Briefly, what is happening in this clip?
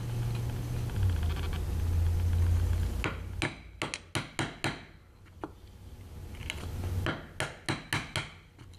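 Narrow 5 mm chisel being struck with a mallet to chop dovetail waste in avodire. There are two runs of quick, sharp knocks.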